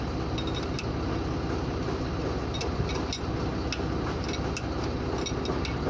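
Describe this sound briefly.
A truck engine idling steadily, with many light metallic clicks and clinks from a wrench working on the air brake chamber's fittings.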